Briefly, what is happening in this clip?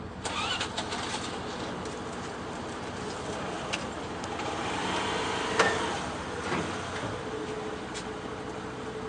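Engines running on a small river car ferry as it comes in to its landing ramp, with a few sharp knocks.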